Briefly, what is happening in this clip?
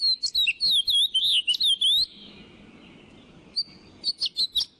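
House sparrows chirping.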